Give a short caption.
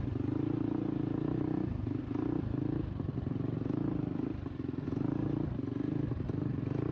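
Mini bike's Predator 212 Hemi single-cylinder engine, fitted with a Mikuni carb, header and muffler, running under steady throttle while ridden, swelling briefly a couple of times. The bike clatters and knocks over the rocky dirt trail.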